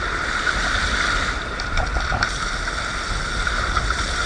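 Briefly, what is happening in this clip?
Wind buffeting the microphone over the steady rush and slap of choppy water against a sea kayak's hull as it is paddled, with a few louder surges of water.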